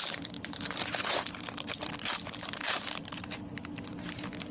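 Foil wrapper of a trading-card pack torn open and crinkled by hand, with dense crackling for about three seconds that thins to lighter crinkles near the end.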